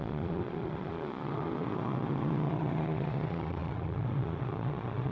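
A low engine hum that swells after a second or two and fades near the end, over a steady wash of surf and wind.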